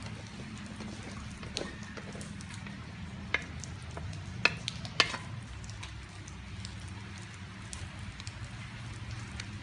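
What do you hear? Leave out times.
Food frying and sizzling in a metal wok on a portable gas stove, with a wooden spatula stirring and a few sharp knocks of the spatula against the pan.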